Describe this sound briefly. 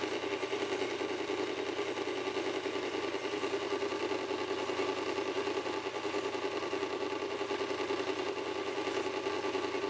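Horizontal metal-cutting band saw running steadily as its blade saws through a thick steel plate.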